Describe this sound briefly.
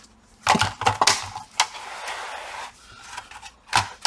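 Plastic retaining clips of a Dell Vostro 15 laptop's bottom case snapping loose with sharp clicks and cracks at irregular intervals as the case is pried apart with an opening tool, with plastic scraping and rubbing between the snaps.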